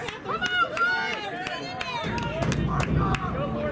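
Several voices shouting and calling at once, overlapping and not clearly made out, with a few sharp claps or knocks among them.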